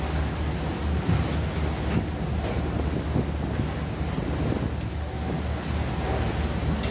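Large fishing boat's engine droning low and steady under a constant rush of sea water washing over the deck, with wind buffeting the microphone.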